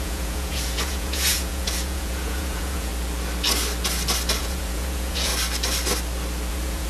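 Flat bristle brush loaded with oil paint stroking across paper: several short, faint scratchy strokes, some in quick groups, over a steady low hum.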